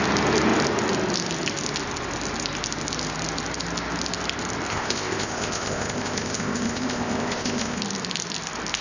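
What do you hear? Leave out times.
Steady rain falls throughout.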